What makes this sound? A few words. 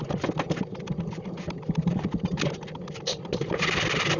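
panel handling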